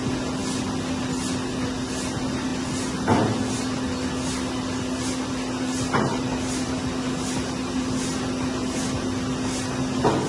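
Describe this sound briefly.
Royo Machinery TYMB750 hand-fed die cutting and foil stamping platen running.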